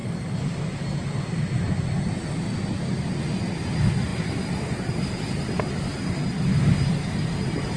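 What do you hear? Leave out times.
Learjet 25D's twin turbojet engines running on the ground with a high whine over a low rumble.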